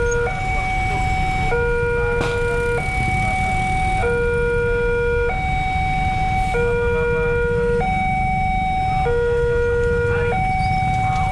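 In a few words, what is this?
level crossing alarm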